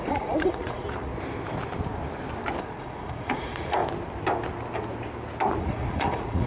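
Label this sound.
child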